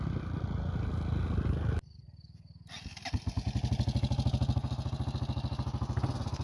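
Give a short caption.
Dirt bike engines revving and pulling hard on steep hill climbs, in several short clips that break off abruptly.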